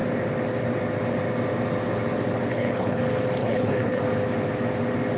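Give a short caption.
Steady city street background: a continuous mechanical hum with one constant tone over an even rush of noise.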